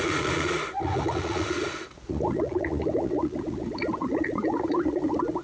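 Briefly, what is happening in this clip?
Milk bubbling through a drinking straw as air is blown steadily into the glass, a fast continuous gurgle of popping bubbles.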